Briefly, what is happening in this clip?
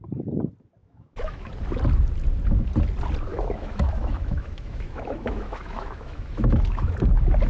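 Canoe being paddled: paddle strokes and splashes in the water.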